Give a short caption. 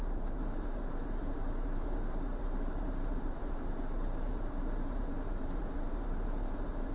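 Steady low hum inside a stationary car's cabin, the car idling, picked up by the dashcam's built-in microphone; it does not change in level or pitch.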